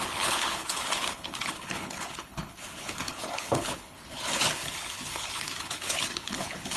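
Crumpled newspaper packing rustling and crinkling as it is pulled by hand out of a cardboard box, with irregular sharp crackles and a short lull about halfway through.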